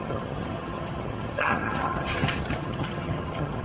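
Steady background noise of a large indoor field dome. About one and a half seconds in, a single short, loud voice-like call breaks it, and a few faint knocks follow.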